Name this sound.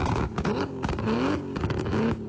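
car engine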